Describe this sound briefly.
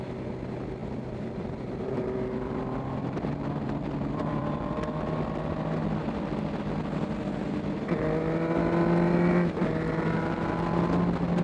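Suzuki GSX-R sport bike's engine under way, its pitch repeatedly climbing and dropping as the rider works the throttle and gears through bends.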